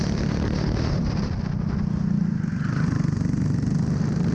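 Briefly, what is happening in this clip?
Onboard sound of a racing kart's Honda engine running hard through a lap, its pitch rising and falling with throttle through the corners, over wind and road noise.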